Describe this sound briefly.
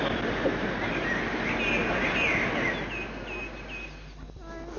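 Birds chirping over a steady rushing noise.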